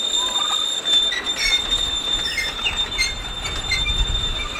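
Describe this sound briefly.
Miniature NZR EC class electric locomotive hauling ride-on cars along the track, with a steady high-pitched whine and irregular clicks of the wheels over the rails.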